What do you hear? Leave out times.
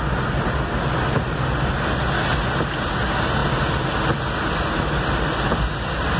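Car driving through rain on a flooded road, heard from inside the cabin: a steady hiss of tyres on wet pavement and spray, with the low rumble of the car underneath.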